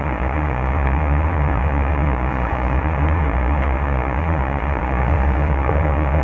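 Steady vehicle rumble with a constant low hum.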